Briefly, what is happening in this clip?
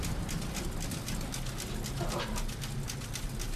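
Working cotton-mill machinery.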